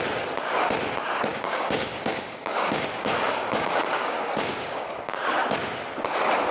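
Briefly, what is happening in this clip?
Comet 'Deep Impact (Wild Cat)' 49-shot firework battery firing its shots in quick succession.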